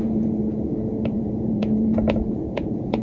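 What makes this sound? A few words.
pen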